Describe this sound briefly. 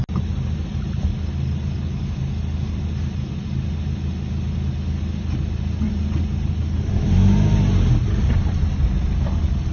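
Car engine running at low speed, heard from inside the cabin while driving on a rough dirt track.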